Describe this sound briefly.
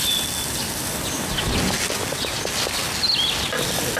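Chicken-and-leek yakitori skewers sizzling on a wire grate over charcoal in a small shichirin grill: a steady hiss with scattered sharp crackles and pops.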